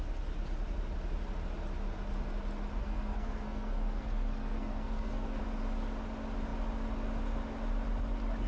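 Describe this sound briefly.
Jeep Wrangler Rubicon crawling over a rocky trail.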